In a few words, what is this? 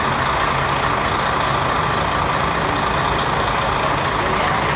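bus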